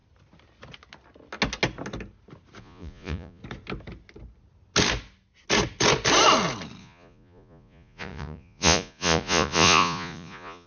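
A DeWalt power tool with a 15mm socket runs twice, about four and a half and eight and a half seconds in, backing out the rear bolts of a Ford Expedition's third-row seat. Its pitch drops during each run. Before that come clicks and knocks as the tool and socket are fitted to the bolt.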